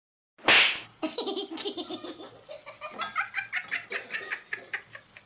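A sudden loud hit about half a second in, then a long run of rapid, high-pitched laughter.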